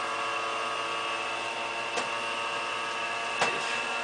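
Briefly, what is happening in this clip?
Steady machine hum made of several even tones under a high whine.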